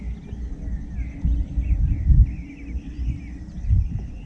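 Several birds chirping and calling in quick short notes, over a low, uneven rumble with a few dull bumps and a faint steady high insect-like whine.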